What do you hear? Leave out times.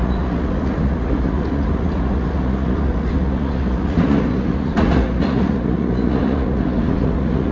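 Running noise of a Moscow Metro 81-760/761 'Oka' train car under way, heard from inside the car: a steady low rumble of wheels on rail. A few sharp clicks stand out, spread through it.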